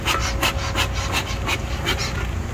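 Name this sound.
bee smoker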